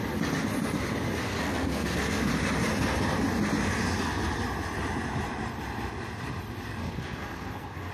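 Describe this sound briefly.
Freight train of container wagons rolling past, wheels clattering over rail joints with a steady run of knocks.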